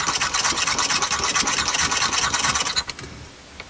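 A stirrer scraping and rubbing around inside a small metal tin of thick Humbrol enamel paint, stirring up the settled pigment. The scratching stops about two and a half seconds in, leaving only a couple of faint clicks.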